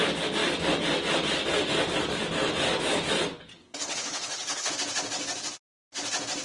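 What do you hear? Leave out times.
Hand sanding of cured epoxy drips off the fiberglassed edge of a marine plywood panel, the abrasive rubbing back and forth in quick, even strokes.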